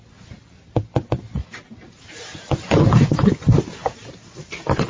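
Irregular knocks and taps: a few single sharp ones early, then a busier run of them about two and a half seconds in, and a few more near the end.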